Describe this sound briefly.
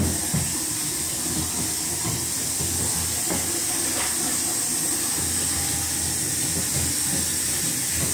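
Stone pestle pounding and grinding peanuts into a chilli paste in a stone mortar, making peanut sambal.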